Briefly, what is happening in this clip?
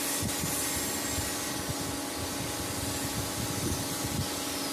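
Screws being driven into the sheet-metal top cover of a smoke machine with a screwdriver, with scattered light metallic clicks and knocks over a steady hum.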